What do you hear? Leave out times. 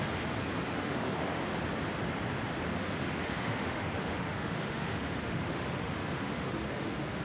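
Steady rushing of running river water, an even noise with no breaks or distinct events.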